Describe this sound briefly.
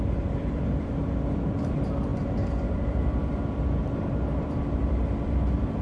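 Volvo B7TL double-decker bus heard from inside while driving: the engine cooling fan's steady vacuum-cleaner-like whine, the "hoover", over the diesel engine's low rumble and road noise.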